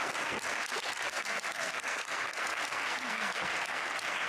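Audience applauding: dense, steady clapping from many hands with no let-up.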